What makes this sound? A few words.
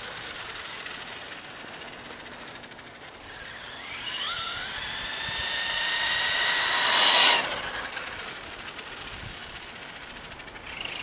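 RC car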